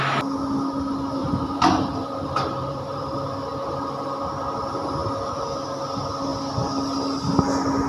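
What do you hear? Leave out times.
Electric motor and hydraulic power pack of a three-roller bending machine running with a steady hum.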